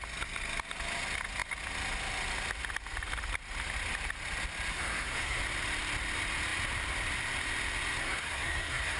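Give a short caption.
Racing kart engine running hard at race speed, heard through a helmet-mounted camera, with a dense, steady rush of noise and the engine pitch faintly rising and falling through the corners.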